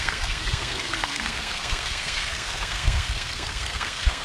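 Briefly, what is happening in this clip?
Fountain jets splashing steadily into a shallow pool. Low rumbles come and go underneath.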